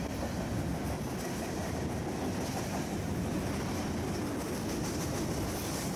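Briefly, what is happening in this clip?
Diesel freight locomotives approach and pass close by with their engines running.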